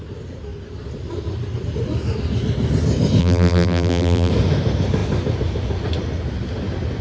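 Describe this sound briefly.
A freight train's coal hopper cars rolling past on the rails, the wheels clattering and rumbling steadily.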